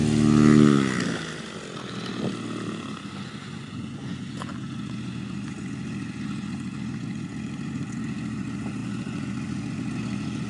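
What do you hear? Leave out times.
Cessna single-engine plane's piston engine and propeller running steadily at taxi power, growing gradually louder as it approaches.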